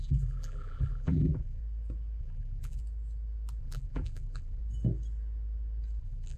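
Scattered small clicks and taps of screws, hardware and a hand driver while an FPV drone frame is screwed together by hand, with a few soft thumps, the loudest about a second in.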